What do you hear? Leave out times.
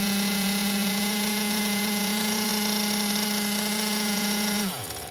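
Pro 21 nitro (glow-fuel) two-stroke engine on a bench, running steadily on 20% nitro fuel with a high, even buzz through its tuned pipe.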